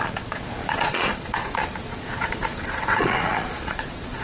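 Light handling noise: faint clicks and rustles as a red perspex RC car stand is turned over and its wire wrapped up, with a few sharper clicks a little over a second in.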